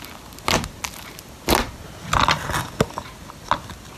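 Thick slime being squeezed and pressed by hand, giving about five sharp pops and crackles spread over a few seconds.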